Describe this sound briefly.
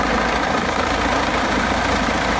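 Airbus EC135 rescue helicopter coming in to land, its rotor sound growing steadily louder as it approaches.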